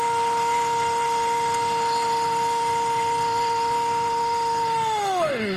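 A football commentator's long held goal cry, "gooool", on one steady note for about five seconds that slides down and trails off near the end, calling a goal just scored.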